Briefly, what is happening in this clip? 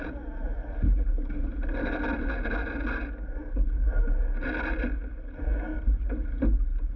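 Wind buffeting the microphone of a camera on a racing keelboat under sail, with water rushing along the hull.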